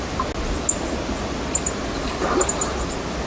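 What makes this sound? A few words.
river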